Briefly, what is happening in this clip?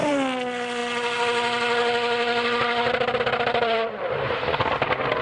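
Rally car engines at full speed.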